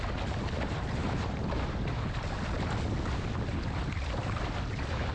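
Wind buffeting a deck-mounted camera's microphone over the steady rush and splash of water along the bow of an RS600 sailing dinghy moving fast through chop.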